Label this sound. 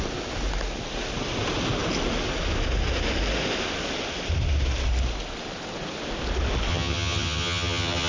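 ocean waves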